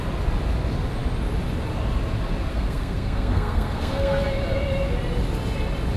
Linjiang Park, Da'an Dist. - Park at night
Park at night, Traffic noise
Da’an District, Taipei City, Taiwan, 22 June 2015